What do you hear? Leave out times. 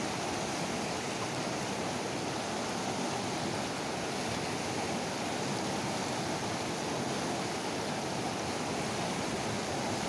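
Fast river rapids rushing over boulders, a steady, unbroken hiss of churning water.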